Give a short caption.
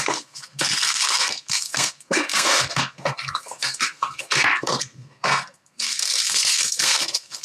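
A hockey card box and its packs being opened by hand: wrappers crinkling and tearing in short, irregular bursts of noise.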